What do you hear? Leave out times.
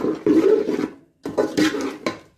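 Slotted metal spatula stirring and scraping chunky meat curry in a steel pot.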